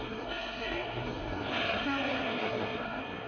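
Indistinct voices in a large, echoing sports hall, with one louder voice about one and a half seconds in.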